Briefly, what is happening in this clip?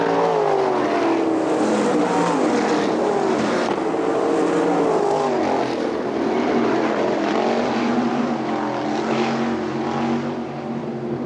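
Winged sprint cars' V8 engines running on a dirt oval.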